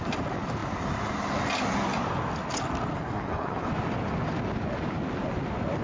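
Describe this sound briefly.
Wind buffeting the microphone and road rumble from an electric scooter riding along a paved village road: a steady low rush.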